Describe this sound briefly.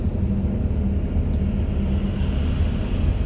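Steady low rumble of a moving road vehicle heard from inside its cabin, engine and tyres running at a constant speed.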